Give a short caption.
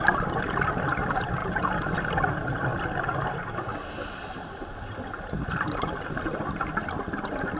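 A scuba diver's regulator exhaling bubbles underwater, heard muffled through a camera housing.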